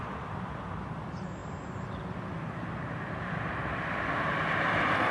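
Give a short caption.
Road vehicles passing close by, two of them swelling up and fading, over the steady distant hum of an Airbus A320's jet engines as it taxis.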